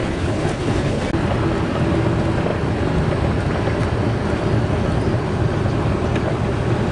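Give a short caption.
Steady road noise of a moving vehicle heard from inside the cabin: a constant low rumble of tyres and engine at road speed.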